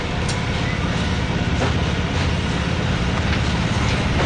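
Steady background noise: an even hiss over a low, constant hum, with a few faint clicks.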